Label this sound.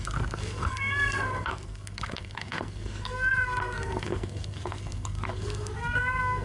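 cat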